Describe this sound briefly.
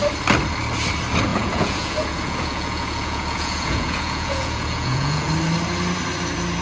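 Diesel garbage truck with a McNeilus Autoreach automated side-loader running steadily, with a constant thin whine over the engine drone.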